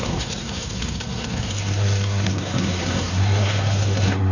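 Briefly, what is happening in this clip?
Stick (shielded metal arc) welding on the steel of an excavator bucket: the arc crackles and sizzles steadily.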